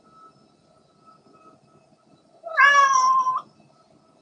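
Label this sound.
cat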